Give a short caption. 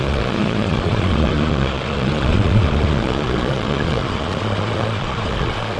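Shallow river riffle rushing steadily over a stony bed, with wind rumbling on the microphone.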